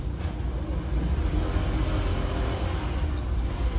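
Steady low background rumble, with a faint hum rising slightly in the middle.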